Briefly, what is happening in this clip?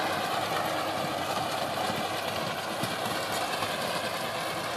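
Sonalika DI 750 tractor's diesel engine running steadily under load while pulling a rotavator through dry soil.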